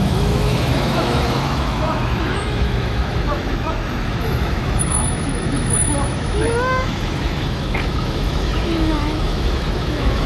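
City street traffic: a steady low rumble of passing car engines and tyres, with faint distant voices mixed in.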